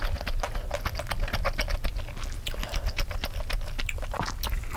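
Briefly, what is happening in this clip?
Close-miked chewing of udon noodles and inari (fried-tofu rice pockets), with many small wet mouth clicks.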